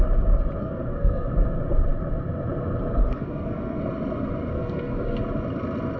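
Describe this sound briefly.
A steady mechanical drone heard underwater, like distant engine noise carried through the water, with scattered faint clicks and a few low thumps.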